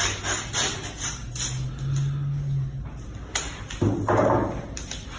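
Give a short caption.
Masking tape pulled off the roll in a quick series of short rips.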